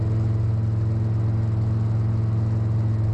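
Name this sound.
gyroplane engine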